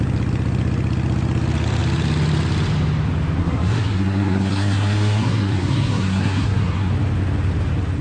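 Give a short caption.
Harley-Davidson Iron 883 Sportster's V-twin running through Vance & Hines Shortshots exhaust, heard from the rider's seat on the move, partly inside a road tunnel.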